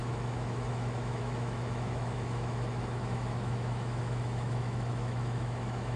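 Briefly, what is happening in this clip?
Paint booth exhaust fan running with a steady, unchanging hum.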